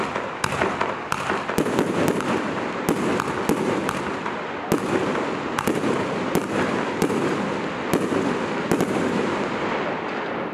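Celtic Fireworks 'Gender B' firework cake firing its shots. Sharp cracks come one or two a second over continuous dense crackling from the bursting stars.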